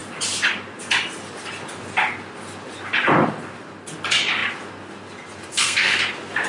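A scatter of short knocks and rustles from papers and objects being handled on a classroom desk, the loudest a thump about three seconds in, over a faint steady low hum.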